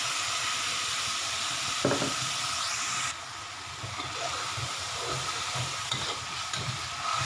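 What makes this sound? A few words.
frying food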